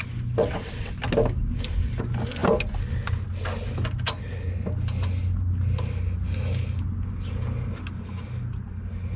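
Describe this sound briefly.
Metal clicks and knocks of hand tools and parts as a starter motor and its bolts are worked into place on a skid steer engine.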